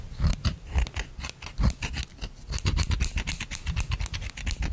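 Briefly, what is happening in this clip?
Scissors snipping and clicking close to the microphone in quick, repeated strokes.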